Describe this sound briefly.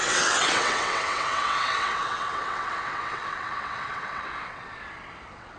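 1/5-scale Redcat Rampage MT RC monster truck running at full speed past the microphone.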